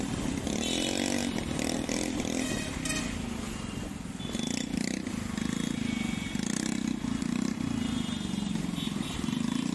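Motorcycle engine running while riding through street traffic, its pitch rising and falling a little with the throttle.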